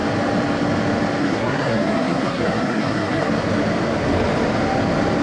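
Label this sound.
subway train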